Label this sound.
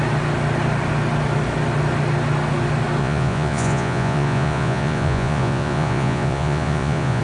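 machining center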